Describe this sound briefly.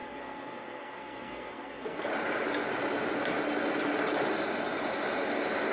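Bench drill press running.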